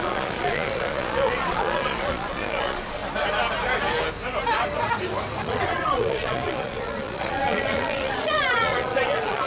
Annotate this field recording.
midnight in downtown. crowd standing in a row in front of a disco, soundmap international, social ambiences/ listen to the people - in & outdoor nearfield recordings